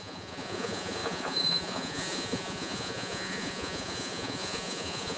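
Hot milk bubbling into roasted semolina and ghee in a frying pan, a low steady hiss as the semolina cooks. A few light clicks sound about one to one and a half seconds in.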